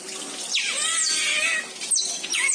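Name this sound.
otter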